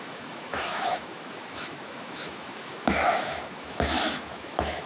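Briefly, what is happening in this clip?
Apple Pencil tip tapping and sliding on an iPad screen fitted with a paperlike matte protector: scattered single taps and a few short scratchy strokes.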